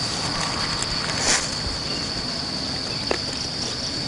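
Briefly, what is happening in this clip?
Insects trilling steadily at a high, even pitch, faint. Scattered soft clicks and rustles from the cord and tarp being handled sound over it.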